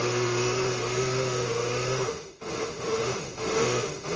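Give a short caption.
Countertop blender motor pulsing as it churns cream into butter, the butter already broken into clumps in the buttermilk.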